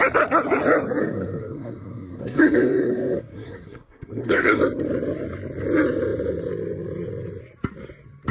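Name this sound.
wolf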